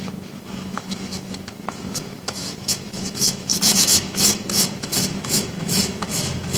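Hands rubbing and pressing a large sheet of paper over an inked printing plate, burnishing the print by hand: faint, scratchy paper swishes. They come in a quick run of strokes from about three seconds in to near the end, over a faint low hum.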